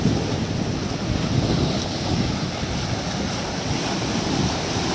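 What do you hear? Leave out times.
Sea surf breaking and washing around the waders in the shallows, a steady rushing noise, with wind buffeting the microphone.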